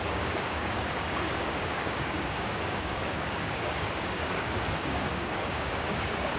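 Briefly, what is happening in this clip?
Waterfall: a steady, unbroken rush of falling water.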